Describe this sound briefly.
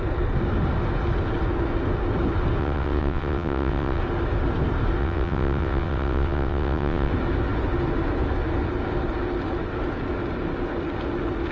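Mountain bike riding at speed.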